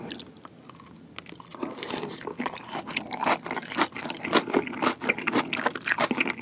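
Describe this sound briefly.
Close-miked crunching and chewing of a crisp fried, breaded cheese stick dipped in sweet-and-sour kimchi sauce.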